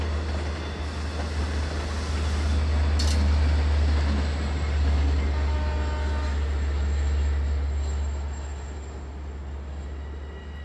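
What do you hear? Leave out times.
Long Island Rail Road electric train passing close by: a steady loud rumble of wheels on rail.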